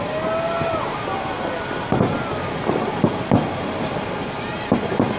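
Fireworks going off: six sharp bangs in three close pairs, about two seconds in, three and a half seconds in and near the end.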